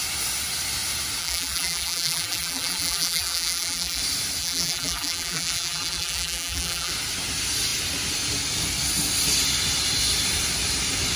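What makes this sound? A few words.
steam train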